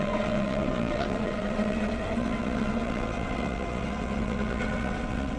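Komatsu FD100 diesel forklift's engine running, a steady pitched drone that wavers slightly in pitch.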